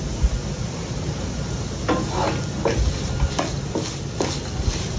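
Wooden spatula stirring and scraping grated coconut and groundnuts around a nonstick pan, with strokes starting about two seconds in, roughly two a second. Under it runs a low sizzle of the coconut frying on a low flame as it roasts off its rawness.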